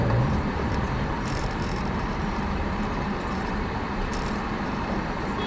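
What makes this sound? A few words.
car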